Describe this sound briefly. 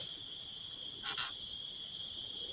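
Steady high-pitched drone of a forest insect chorus.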